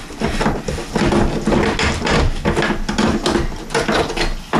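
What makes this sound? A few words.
screwdriver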